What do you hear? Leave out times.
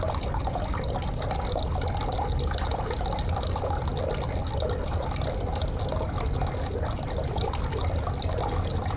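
Stream water trickling and splashing steadily, full of small drips and gurgles.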